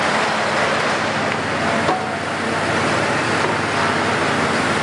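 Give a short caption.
Diesel engine and hydraulics of a KMC 400 long-front demolition excavator, built on a Hitachi ZX350, working steadily under load, with scraping and clattering of steel roof sheeting and trusses as its attachment tears at the roof structure.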